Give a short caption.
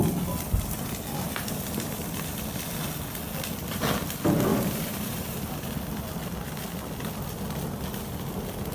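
Salmon pieces sizzling in a hinged wire grill basket over an open flame, a steady faint hiss.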